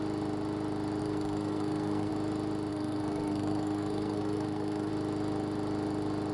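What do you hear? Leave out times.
Briggs & Stratton Classic push-mower engine, a small single-cylinder side-valve, running steadily at speed with an even tone. It runs smoothly and does not sound like it is struggling, with Seafoam added to the fuel to burn out deposits.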